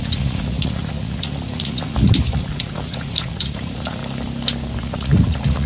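Battered banana fritters deep-frying in hot oil, a steady crackle of small pops as the batter puffs up. A low steady hum runs underneath, with a couple of brief low thuds, about two and five seconds in.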